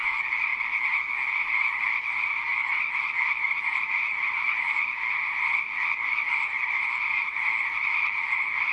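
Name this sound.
frog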